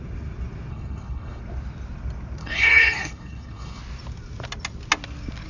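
Domestic stray cat meowing twice: one loud meow about two and a half seconds in and another starting near the end. A few sharp clicks come just before the second meow, over a steady low rumble.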